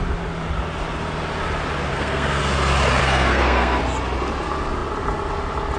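A road vehicle passing by: its engine and tyre noise grow louder to a peak about three seconds in, then fade away.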